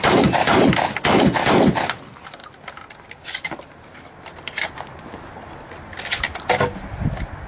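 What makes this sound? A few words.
shotgun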